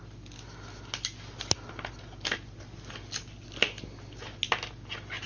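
Floral tape and paper crinkling and crackling in the hands, a run of small irregular clicks and rustles, as floral tape is stretched and wrapped around the base of a paper rose.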